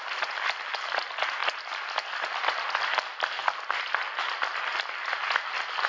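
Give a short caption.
An audience clapping steadily just after a wind ensemble's final note ends in the first moments.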